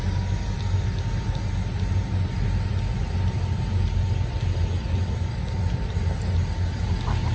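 Electric fish-shocking machine (an 8F electrofishing unit) running with its poles in the water: a steady, flickering low electrical buzz with a thin, faint whine above it.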